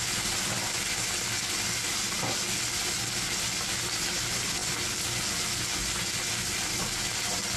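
Chopped onions frying in a pot, a steady sizzle as they brown.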